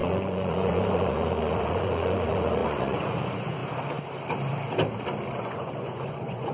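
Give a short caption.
A small boat's outboard motor runs steadily under way.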